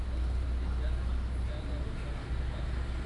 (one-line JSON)
{"title": "頭城鎮史館, Toucheng Township - Small towns", "date": "2014-07-07 10:26:00", "description": "Very hot weather, Traffic Sound", "latitude": "24.86", "longitude": "121.82", "altitude": "10", "timezone": "Asia/Taipei"}